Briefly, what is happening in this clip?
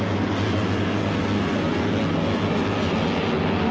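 Moto3 racing motorcycles, 250 cc single-cylinder four-strokes, a steady loud drone as the field laps the circuit.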